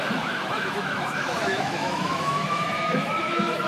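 A siren winding slowly up in pitch from about one and a half seconds in, heard over the noise of a marching crowd.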